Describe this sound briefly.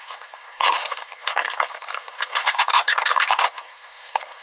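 Duct tape being pulled off the roll, torn into strips and pressed onto a cardboard disc, heard as irregular short bursts of ripping and crackling with light handling knocks.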